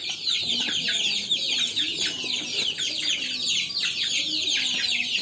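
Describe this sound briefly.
A brood of young native (ayam kampung) chicks peeping continuously, many high, falling chirps overlapping at once, from hungry birds whose feeding is late.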